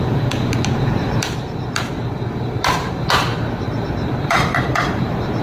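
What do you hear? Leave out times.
Irregular sharp clicks from a hand working at the pavement's edge, about a dozen, some in quick pairs and triples.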